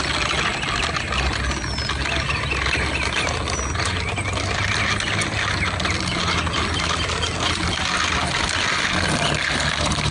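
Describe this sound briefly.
Child's bicycle with training wheels rolling over a chip-seal road: a steady crackle of many small clicks as the tyres and hard plastic training wheels run over the loose grit.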